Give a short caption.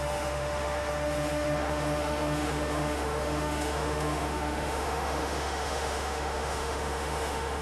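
High-power borewell air compressor running steadily, blowing air down the bore to flush out mud: a constant low drone with a few steady tones above it.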